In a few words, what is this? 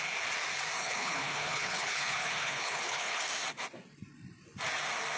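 hiss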